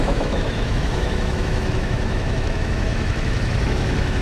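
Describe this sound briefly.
Yamaha YZF-R7's 689 cc parallel-twin engine running on the move, under a steady rush of wind on the microphone.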